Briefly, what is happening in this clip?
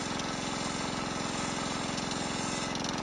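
Two-wheel walking tractor's diesel engine running steadily, belt-driving a homemade circular saw bench.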